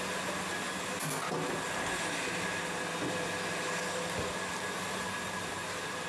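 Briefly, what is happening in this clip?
KitchenAid Heavy Duty stand mixer running steadily, its wire whisk beating egg whites in the steel bowl for a French meringue, with a motor hum and whine.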